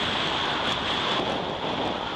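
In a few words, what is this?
wind noise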